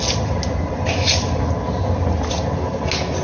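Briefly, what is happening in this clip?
Thick chana dal boiling in an open pan, thick bubbles bursting with irregular pops over a steady low rumble.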